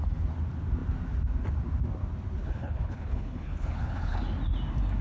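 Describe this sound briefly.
Handling noise from a phone filming outdoors: a low rumble with scattered light knocks and rustles as the phone is moved about.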